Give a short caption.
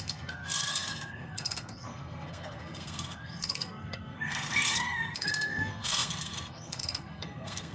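Hand ratchet wrench clicking in irregular bursts of strokes, turning the engine over by hand while the valve clearances are set.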